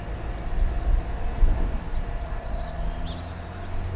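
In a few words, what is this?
track maintenance machine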